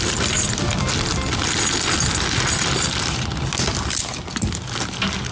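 Hand wire stripper being worked on solar panel cable: handling and rustling, with two sharp clicks of the tool about four seconds in.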